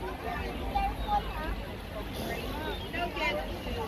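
Chatter of children's and adults' voices over a steady wash of water running down the kugel ball fountain's base.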